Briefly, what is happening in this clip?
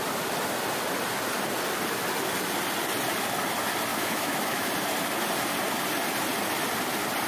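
Shallow rocky river rushing and splashing over boulders: a steady, dense wash of water.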